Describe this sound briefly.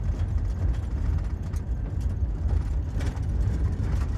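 Cabin noise of a vehicle driving on a gravel road: a steady low rumble of engine and tyres, with scattered sharp ticks.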